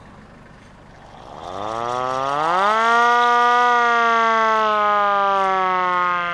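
Old Japanese fire-truck hand-crank siren being cranked by hand: about a second in, its wail rises steeply in pitch to a peak, then slowly slides down.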